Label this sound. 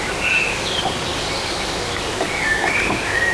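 bird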